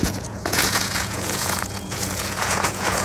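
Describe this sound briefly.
Dry red clay dirt crumbling and crushing between bare hands, a gritty crunching with loose grit and dust falling into a basin of powder.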